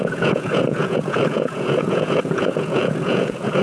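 Water splashing and lapping against a plastic sit-on-top kayak hull as it is paddled, a stream of short, irregular splashes.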